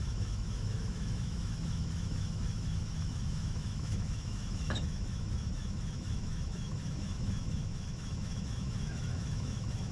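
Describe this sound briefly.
Airbus A320 cockpit noise while the aircraft rolls on the ground after touchdown: a steady low rumble, with a few faint clicks.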